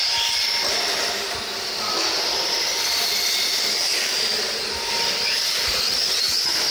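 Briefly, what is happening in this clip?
Several Tamiya M-chassis electric RC touring cars racing on carpet: a high-pitched whine from their motors and gears that wavers up and down as they speed up and slow, with a few short knocks.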